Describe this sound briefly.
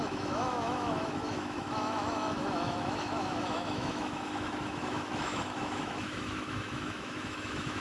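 Motorcycle engine running steadily at road speed, with wind and road noise.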